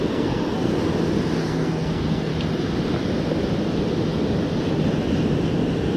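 Ocean surf washing up the beach, a steady rushing noise, with wind buffeting the microphone.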